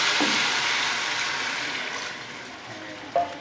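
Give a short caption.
Water poured from a cup into a hot pot of fried rice and chicken for pilau, sizzling loudly as it hits the pan.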